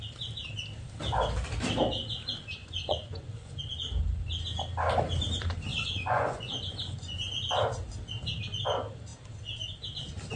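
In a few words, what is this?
hen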